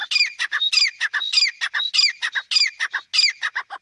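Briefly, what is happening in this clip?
Grey francolin calling.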